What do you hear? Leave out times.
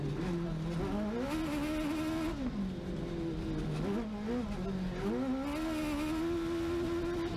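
Suzuki two-wheel-drive rally car's engine at full stage pace. The revs climb and drop again and again through gear changes, with deeper dips where it slows and picks up again.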